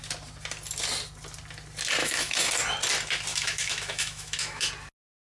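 Small aluminium RC suspension parts clicking and clattering as they are handled and fitted onto a plastic chassis, with a run of quick clicks from about one and a half seconds in. It cuts off suddenly near the end.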